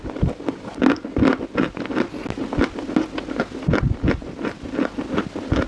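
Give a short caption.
Close-up eating sounds.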